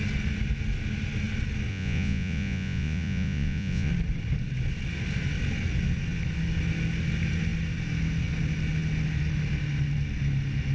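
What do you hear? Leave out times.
Snowmobile engine running at trail speed, heard from a camera on the sled, over a steady hiss of wind and track.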